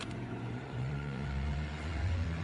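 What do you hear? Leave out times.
Metal tool working on the aluminium crankcase of a Honda Vario 150 engine being cleaned.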